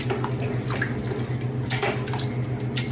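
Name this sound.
stirring spoon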